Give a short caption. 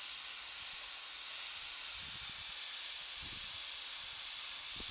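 Steam hissing steadily and loudly from a small narrow-gauge steam tank locomotive, starting and stopping abruptly.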